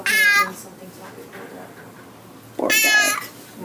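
Domestic cat giving two loud, high meows, the first about a quarter second in and the second near three seconds in, each under a second long.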